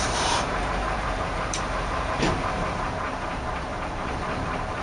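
Carbureted 5.0-litre V8 of a 1981 Ford F100 running just after a restart, cold after sitting unused for a long time, with the throttle worked to keep it from stalling. A short hiss comes right at the start and a couple of sharp clicks come a second or two in.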